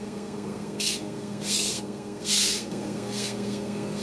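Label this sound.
touchscreen tapping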